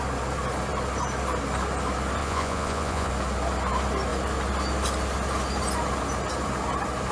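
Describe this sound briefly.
Small crawler bulldozer's diesel engine running steadily under load as it pushes and spreads crushed gravel.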